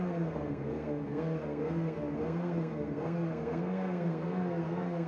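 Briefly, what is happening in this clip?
Citroën Saxo VTS rally car's 1.6-litre four-cylinder engine held at fairly high revs while stationary at a stage start.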